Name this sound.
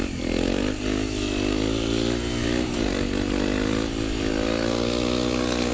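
motorcycle engine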